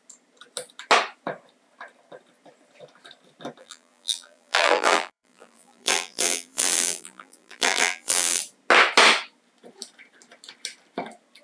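Hammer blows on a manual impact driver set on a stuck screw in a chainsaw's housing. A few light taps come first, then a run of sharp strikes, the loudest about six and a half to eight and a half seconds in.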